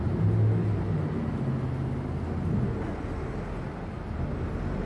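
Street traffic: a motor vehicle's engine running close by over the steady noise of the road, its low hum fading out about three seconds in.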